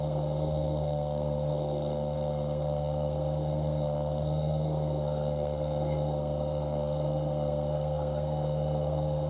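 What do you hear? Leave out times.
Toyota Yaris WRC rally car's 1.6-litre turbocharged four-cylinder engine idling steadily at the exhaust outlet, holding one constant pitch with no rev changes or bangs.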